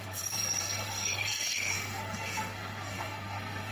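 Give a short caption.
Electric wood lathe running with a steady low hum while a hand-held turning tool cuts the spinning wooden goblet stem in short scraping passes.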